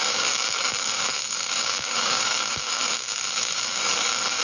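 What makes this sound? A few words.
welder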